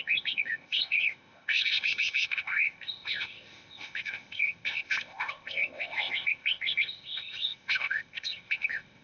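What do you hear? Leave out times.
Red-whiskered bulbul calling.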